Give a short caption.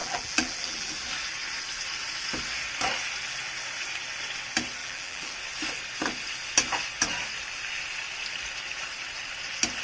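Chicken pieces with onion sizzling in a nonstick frying pan, with soy sauce and vinegar just added.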